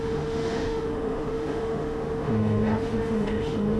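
A loud, steady hum on one unchanging pitch, with a low, muffled voice coming in about halfway through.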